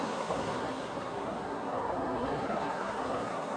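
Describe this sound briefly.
Steady road traffic noise as cars and a truck pass on a highway, a continuous rushing sound with no pauses.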